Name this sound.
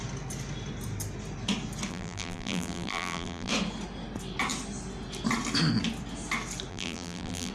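dough kneading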